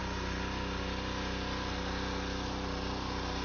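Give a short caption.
Small petrol engine of a pressure washer running steadily at constant speed.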